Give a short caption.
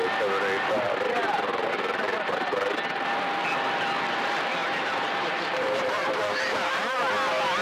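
CB radio receiver audio: several voices on the channel talking over one another through static, too garbled to make out. Steady whistle tones come and go.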